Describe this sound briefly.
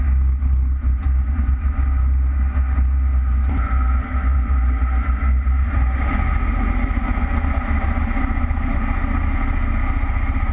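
Jet boat's engine running steadily under way, with the rush of water and a heavy low rumble beneath it.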